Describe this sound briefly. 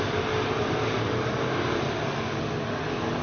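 A field of FASTRAK crate late model dirt race cars running laps together, their crate V8 engines making a dense, continuous sound of many engines at once, swelling a little and easing as the pack moves around the oval.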